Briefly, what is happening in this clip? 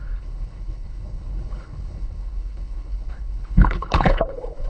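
Muffled underwater water noise: swishing and gurgling as the diver moves through the water.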